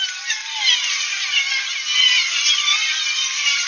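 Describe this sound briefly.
A knife chopping tofu on a wooden cutting board, giving a few sharp taps, over a steady background of short, wavering high-pitched chirps.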